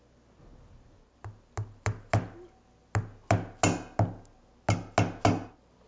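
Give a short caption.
Metal parts of a Driver Line 1 HP single-phase electric motor knocking and clicking as the stator housing and end bells are fitted together by hand.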